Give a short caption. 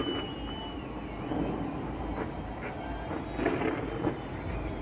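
Distant fireworks: a continuous rumble of booms.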